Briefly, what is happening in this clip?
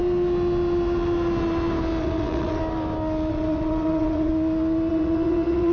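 Kawasaki ZX-25R four-cylinder engine heard from the rider's seat: the revs fall to a low rumble as the bike slows.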